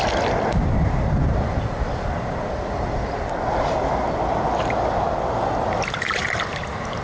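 Wind rumbling on the microphone over small waves lapping at the pond's edge, strongest about a second or two in. A brief clatter of sharp clicks and splashes comes near the end.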